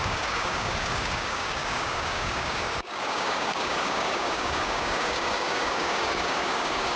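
Steady hiss of water from an outdoor hot-spring pool, with a brief drop in level about three seconds in.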